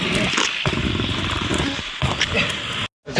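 A man's breathy, rasping laughter, with a few sharp knocks. The sound drops out briefly near the end.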